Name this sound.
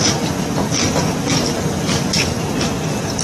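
clicks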